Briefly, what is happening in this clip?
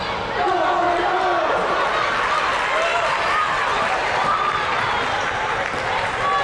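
Live sound of a basketball game in an arena: sneakers squeaking on the hardwood court and the ball bouncing, over the voices of players and crowd in a large hall.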